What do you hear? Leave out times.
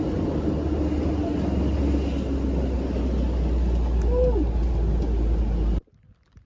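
Open-sided tourist shuttle running along a mountain road: a steady low engine drone with road and wind noise.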